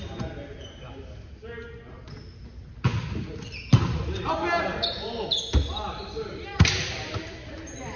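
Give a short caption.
Indoor volleyball play in a gymnasium: a ball being struck and bouncing on the hard court floor again and again, with sneakers squeaking and players calling out. Everything echoes in the large hall.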